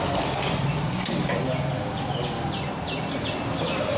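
A single sharp knock about a second in, from the fish knife against the wooden chopping block, with fainter knife taps before it. In the second half, a small bird chirps about five times in quick succession, each chirp falling in pitch.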